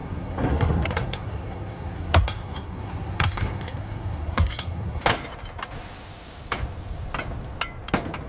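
Hammers striking steel in a dozen or so irregular, ringing metallic clanks as hot rivets are hammered into iron girders, with a brief hiss about five and a half seconds in.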